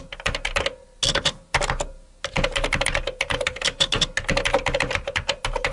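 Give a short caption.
Typing on a computer keyboard.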